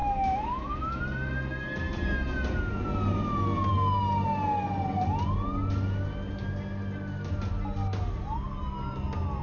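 Fire engine siren wailing in long sweeps, each rising quickly and falling slowly, about three times. A second sweep overlaps it near the end.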